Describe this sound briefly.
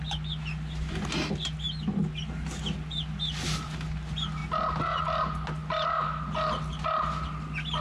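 Hens clucking and calling in a coop.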